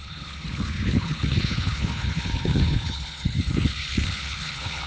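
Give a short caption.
XL Power 550 electric radio-controlled helicopter flying.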